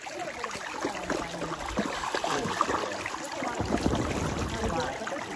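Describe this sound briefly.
Small mountain stream trickling and babbling over rocks, an even watery hiss with many small splashy ticks.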